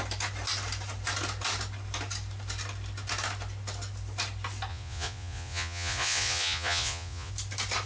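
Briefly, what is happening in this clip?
Plastic toy packaging and hard plastic action figures being handled and pried at: irregular clicks, taps and crinkly rustles coming in clusters. A steady low electrical hum runs underneath.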